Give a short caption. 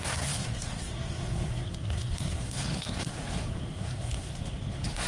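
Fingers digging and scraping through dry leaf litter and soil around a wild ramp plant to loosen it and reach the bulb, giving crackles and crinkles of dry leaves.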